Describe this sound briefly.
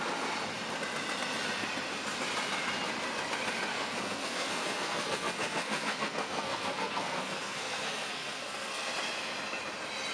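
Freight cars of a passing train rolling by close to the track: steel wheels clacking in a steady rhythm over the rail joints, with the rumble and rattle of the cars.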